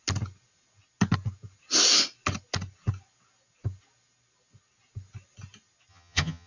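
Irregular taps and clicks of typing on a keyboard, with a pause in the middle, and one short breathy hiss about two seconds in.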